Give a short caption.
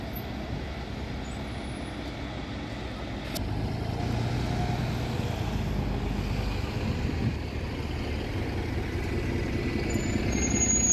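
Engine of a double-decker bus running close by as it pulls past and drives off.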